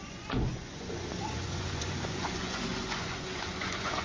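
A sharp thump about half a second in, then a small hatchback's engine running steadily as the car is driven off.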